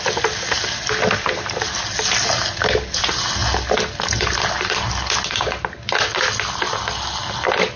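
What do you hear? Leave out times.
Water poured from a plastic bottle into a hot saucepan of shrimp frying in spice paste and oil.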